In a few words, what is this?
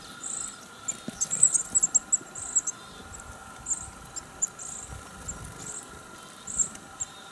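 songbird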